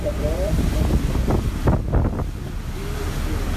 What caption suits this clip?
Soundscapes > Other
Boat Ride, Chao Phraya River, Bangkok, Thailand (Feb 22, 2019)
Soundscape from inside a taxi boat on the Chao Phraya River. Includes water movement, boat motor hum, and distant city noise.